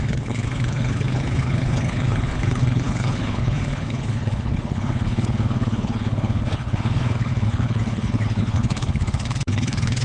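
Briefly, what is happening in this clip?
Honda ATV's single-cylinder four-stroke engine running steadily while riding, with a few small rises and falls in engine speed and a constant rushing noise over it.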